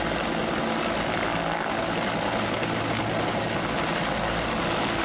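Two Bell UH-1-type military helicopters hovering low, their turbines and two-bladed rotors running steadily and loudly.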